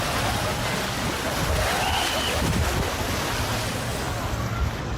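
Seaside ambience: a steady wash of calm sea water against shoreline rocks, with a low steady rumble underneath.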